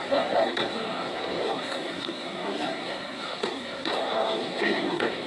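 Large knife chopping rohu (rui) fish into steaks on a wooden chopping block: about six sharp chops, unevenly spaced.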